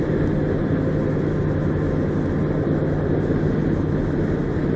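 Steady running noise of a moving vehicle, engine and road, with a constant low hum.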